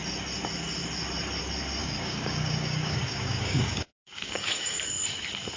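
Night insects chirping: a high, evenly pulsing trill for about four seconds. After a brief dropout comes a steadier mix of high insect calls with a few faint ticks.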